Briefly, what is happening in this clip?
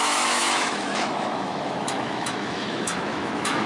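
A field of dirt-track stock cars running around the oval, their engines a loud, continuous drone that rises and falls in pitch as the pack passes. Scattered sharp clicks come through over the engine noise.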